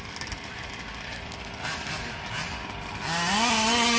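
Small two-stroke gas engine of a large-scale (1/5) RC car revving up near the end, its pitch rising quickly and then holding high and steady.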